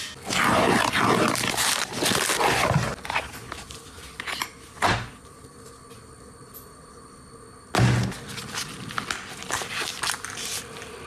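Cardboard mailer box being opened and handled with gloved hands: dense rustling and scraping of cardboard for about three seconds, then two sharp clicks around four and a half seconds in. After a quiet stretch, a sudden burst of rustling from the shredded-paper filler about seven and a half seconds in, tapering into light handling clicks.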